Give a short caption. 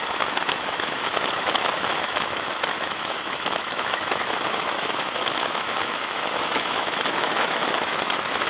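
Go-kart engine running hard at speed, heard from onboard with a dense rattling, crackling texture.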